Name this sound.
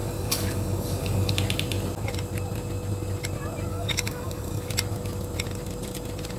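clicks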